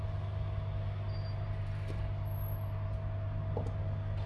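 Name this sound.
machine hum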